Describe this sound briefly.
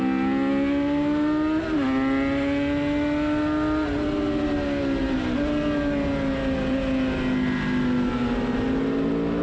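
Yamaha RD350 two-stroke parallel-twin engine in a Cagiva Mito motorcycle, ridden hard on a race track. The revs climb and fall again and again as the bike speeds up and slows.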